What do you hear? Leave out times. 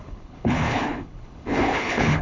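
Luxor WM 1042 front-loading washing machine early in its cotton wash.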